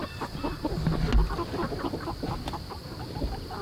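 A flock of Freedom Ranger meat chickens clucking softly in short, scattered calls. A single sharp knock sounds about a second in.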